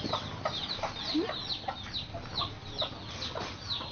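Chickens clucking and peeping: a steady run of short, high, falling chirps several times a second, mixed with lower clucks.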